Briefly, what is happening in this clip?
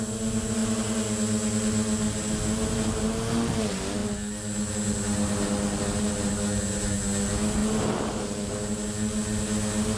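The quadcopter's four brushless motors (Multistar 2213-980) spinning 9x4.7 Gemfan props, heard from the onboard camera, running at a steady pitch.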